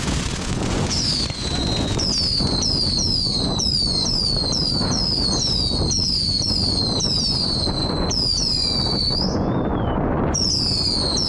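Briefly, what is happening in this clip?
Fireworks going off.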